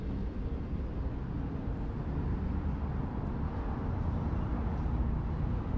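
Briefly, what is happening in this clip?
Steady city street traffic noise: road vehicles running by, with a deep rumble that swells and eases.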